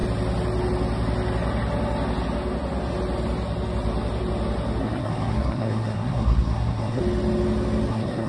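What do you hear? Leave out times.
Kubota KX037-4 mini excavator's diesel engine running steadily under load as the boom, arm and bucket are worked and the machine travels a short way on its tracks. A higher tone swells and fades over the engine note a couple of times as the hydraulics are worked.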